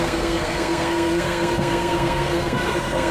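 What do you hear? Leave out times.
Small LEGO electric motor whirring steadily as it drives a plastic Technic linkage through its gears, with a few faint clicks from the moving parts.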